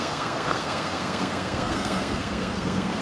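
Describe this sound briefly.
A powerboat's engines droning low over the rush of waves and wake water, with wind buffeting the microphone.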